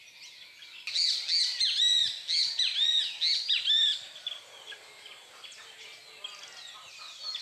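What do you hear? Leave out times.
A small flock of birds calling overhead.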